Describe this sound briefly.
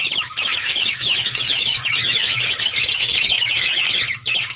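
Many small cage birds in a breeding aviary chirping and calling all at once, a dense, unbroken chatter of overlapping high calls.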